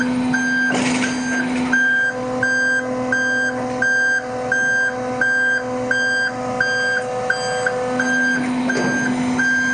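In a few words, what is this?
hook-lift arm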